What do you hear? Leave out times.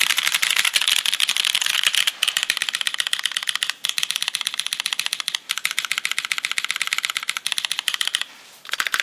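Mechanical keyboard typed on fast: lubed linear switches made of Novelkeys Cream POM housings with long-pole Kailh Red stems, bottoming out, in an aluminium-plate KMG TKL with GMK keycaps. The keystrokes come in quick runs broken by short pauses.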